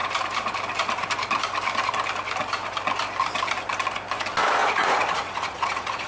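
Wire whisk beating milk, eggs and melted butter in a plastic measuring jug, its wires ticking quickly and steadily against the jug. About four and a half seconds in there is a brief loud clatter, twice in quick succession.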